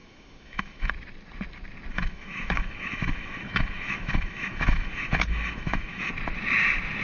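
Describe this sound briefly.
Polo pony galloping under its rider, heard from a camera worn on the rider.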